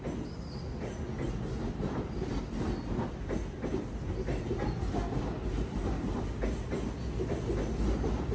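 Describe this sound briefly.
NJ Transit commuter train of bi-level Multilevel coaches rolling past close by, a dense rumble with rapid wheel clatter that grows louder.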